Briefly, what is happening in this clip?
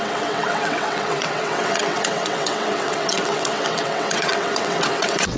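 Scattered light clicks and clinks of dishes and serving utensils over a faint steady hum.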